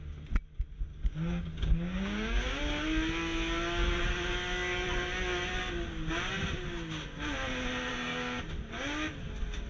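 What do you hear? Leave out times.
BMW E36 Compact's M3 straight-six engine heard from inside the cabin under hard racing use, its pitch climbing and dropping again and again through gear changes and lifts off the throttle.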